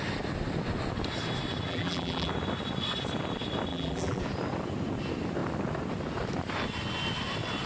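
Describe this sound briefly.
Steady rumble of a two-wheeler ride through city traffic, with road and engine noise and wind on the microphone, and a few brief high tones.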